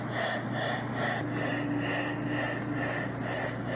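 Steam locomotive exhaust chuffs for an HO scale model steam locomotive, beating evenly about two to three times a second over a low steady hum.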